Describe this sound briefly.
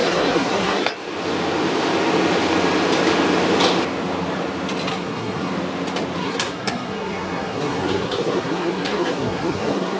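Steady roar and low hum of a commercial kitchen's burners and extraction fans.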